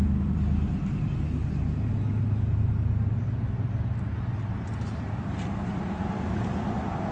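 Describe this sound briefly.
Kitchen knife chopping turmeric root on a wooden cutting board.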